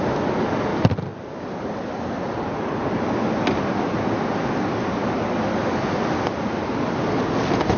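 Steady rushing of wind on the microphone. A sharp knock comes about half a second in, and a few small clicks near the end.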